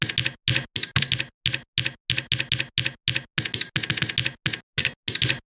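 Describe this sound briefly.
Steady typing on a computer keyboard.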